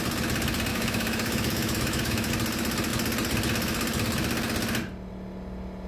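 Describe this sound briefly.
Impact wrench hammering steadily on a brake caliper mounting bolt, trying to break it loose.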